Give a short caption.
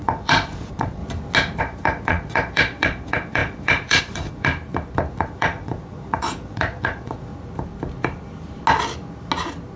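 Kitchen knife chopping a pressed Lush bubble bar on a wooden cutting board: quick runs of sharp taps as the blade cuts through the crumbly bar and strikes the board.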